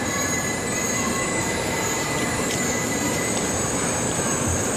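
Shinkansen Class 923 'Doctor Yellow' inspection train rolling slowly along a station platform: a steady rumble with a high, steady squeal over it and a few faint clicks in the middle.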